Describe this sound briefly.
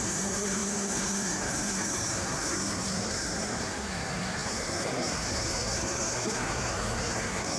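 Durafly Tundra RC plane's electric motor and propeller whining steadily in flight, heard from a camera on the fuselage with air rushing past.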